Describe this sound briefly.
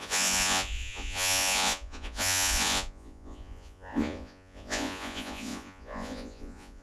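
Cordless drill-driver with a socket bit running in about five short bursts on the bolts of a washing machine drum's metal spider. Afterwards come quieter knocks of hands handling the plastic drum and spider.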